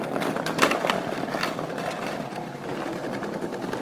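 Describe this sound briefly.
Skateboard wheels rolling fast over brick paving: a steady rough rumble with a few sharp clacks.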